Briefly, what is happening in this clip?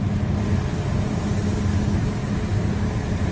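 Two diesel-electric freight locomotives, a Union Pacific and BNSF lash-up, working under power as they approach with a tanker train. Their engines make a steady low drone that grows louder.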